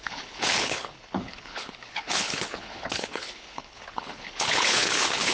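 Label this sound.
leaf litter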